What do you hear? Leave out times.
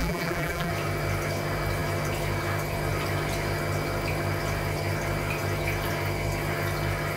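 Steady low hum made of several fixed tones, with faint scattered ticks over it.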